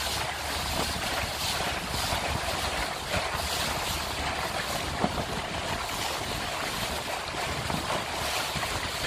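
Steady wind buffeting the microphone over choppy river water splashing against a small boat, with a brief knock about five seconds in.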